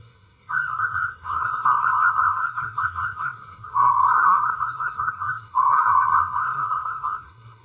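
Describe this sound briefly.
Zebra dove (perkutut) cooing.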